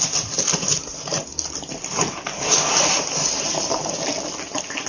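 Loose foam packing peanuts rustling and spilling as a hand rummages through them in a cardboard box: a dense, irregular run of small light clicks and scratches.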